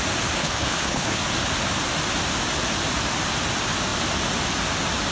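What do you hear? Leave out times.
Large waterfall: a steady, unbroken rush of falling water.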